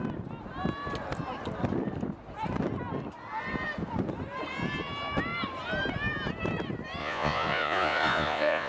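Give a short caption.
Several voices shouting and calling over one another during live women's lacrosse play.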